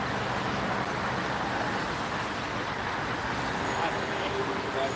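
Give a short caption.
Dense multi-lane freeway traffic: a steady rush of tyres and engines from many passing cars.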